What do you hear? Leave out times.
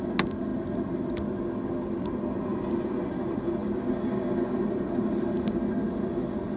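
BNSF manifest freight train passing, a steady, continuous rolling noise with a few brief sharp clicks.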